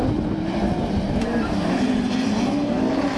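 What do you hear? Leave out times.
Autograss race cars' engines running hard on a dirt track, several at once, their pitch rising and falling as they rev.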